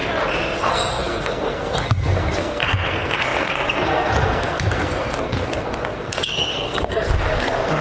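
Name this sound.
table tennis ball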